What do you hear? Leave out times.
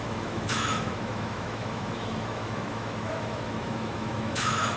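Metal spatula scraping across a frozen ice-cream roll plate, rolling up the ice cream.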